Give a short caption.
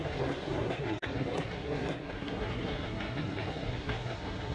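Recording of a real British freight train's wagons rolling past with a clickety-clack over the rail joints.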